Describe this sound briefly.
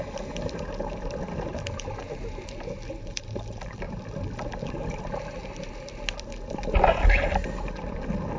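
Underwater sound from a scuba dive.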